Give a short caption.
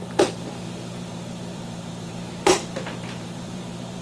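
Hand tin snips cutting sheet steel: four sharp snaps as the blades close through the metal.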